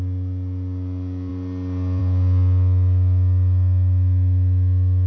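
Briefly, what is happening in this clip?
Loud, steady low hum of a 91.4 Hz test tone, with buzzy overtones, from a loudspeaker exciting a standing-wave eigenmode of a reverberation chamber.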